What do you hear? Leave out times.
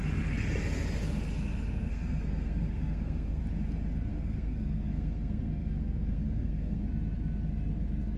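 Steady low vehicle rumble.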